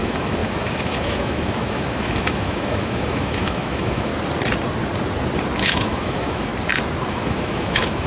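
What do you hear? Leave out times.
Eastern Hermann's tortoise biting and tearing crisp leafy greens: irregular sharp crunching snaps.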